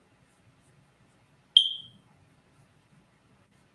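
A smoke detector gives a single short, high-pitched chirp about two seconds in, which dies away quickly. It is the low-battery warning chirp: its owner thinks the detector needs a new battery.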